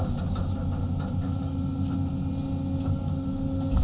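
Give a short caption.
35-ton excavator's diesel engine and hydraulics running steadily under load, heard from inside the cab, with a constant whine as the bucket digs into dirt.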